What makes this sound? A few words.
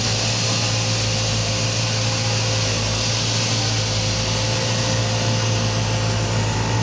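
air suspension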